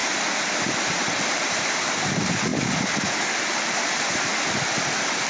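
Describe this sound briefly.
Mountain stream rushing over limestone rock and splashing down small cascades between pools: a steady wash of running water.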